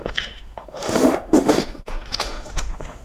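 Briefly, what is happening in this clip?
Close-up mouth sounds of eating: quick wet chewing and lip-smacking clicks.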